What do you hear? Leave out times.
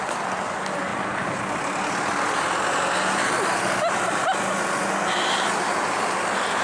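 Road traffic passing on a snowy city street.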